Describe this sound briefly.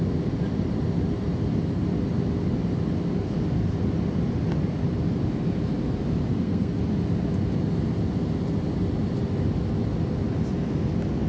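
Steady cabin noise inside an Airbus A319 descending to land, heard from a window seat over the wing. Engine and airflow make an even drone, with a steady mid-pitched hum running through it.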